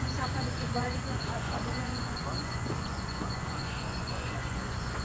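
Outdoor night ambience: indistinct voices over a low steady rumble, with a high, evenly pulsing insect trill.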